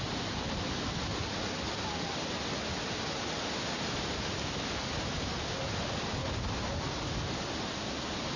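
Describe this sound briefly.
Steady rushing noise of wind in the trees and buffeting the microphone, swelling in gusts, with no distinct chuffs standing out.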